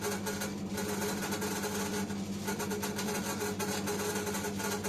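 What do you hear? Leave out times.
Electric dough-kneading machine running with a steady motor hum, its hook working flour and water into bread dough.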